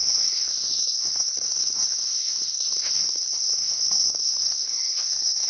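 Steady high-pitched chirring of crickets in a continuous chorus, with a few faint scuffs and knocks underneath.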